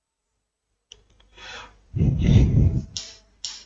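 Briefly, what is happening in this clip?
Writing on a board: irregular short scratches and clicks of the writing tip as words are written by hand.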